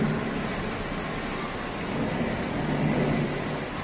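Steady room hum and hiss while a marker writes on a whiteboard, with a brief faint squeak about halfway through.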